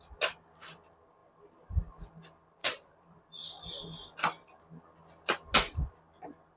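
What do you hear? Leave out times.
Kitchen scissors snipping through raw chicken pieces over a metal colander: a scattering of sharp, separate snips and clicks, some with a dull knock.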